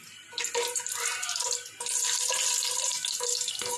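Whole green cardamom pods sizzling in hot ghee, a crackling fizz that grows much louder about two seconds in as the fat bubbles up around them.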